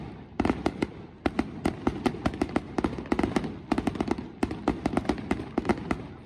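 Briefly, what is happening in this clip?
Fireworks display.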